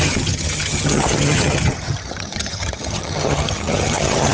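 Loose rock tailings crunching and shifting under a person scooting down a steep slope on her seat, in irregular bumps loudest about one and a half seconds in, with wind buffeting the microphone.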